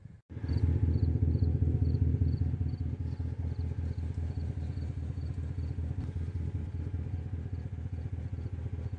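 Small vehicle engine running steadily at low speed, heard from aboard the slowly moving vehicle: a low rumble with a faint regular ticking. It cuts in abruptly after a brief silence just under half a second in.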